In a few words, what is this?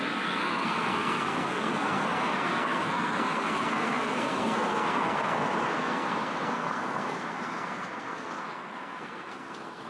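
vehicle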